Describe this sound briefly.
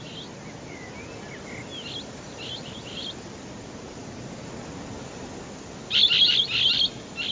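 Blue-headed parrots (Pionus menstruus) calling.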